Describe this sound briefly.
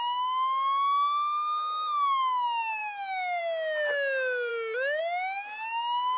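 Police siren in a slow wail.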